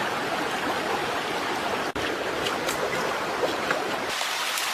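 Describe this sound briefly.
Steady rushing of a shallow, rocky creek, with scattered sharp clicks and knocks.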